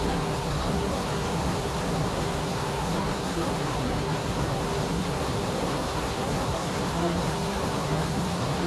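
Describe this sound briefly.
Electric motor and propeller of a 2.55 m Piper PA-18 RC model (6S, 2.5 kW) running under power, heard from an onboard camera: a loud, steady rush of propeller wash and airflow, with a faint steady hum underneath.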